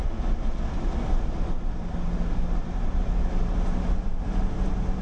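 Road and engine noise inside a truck's cab at highway speed: a steady, dense rumble, with a low steady hum setting in about two seconds in.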